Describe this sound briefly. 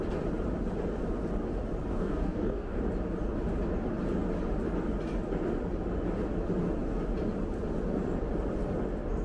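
St. Petersburg metro train running, heard from inside the passenger car: a loud, steady rumble of wheels on rails that never lets up.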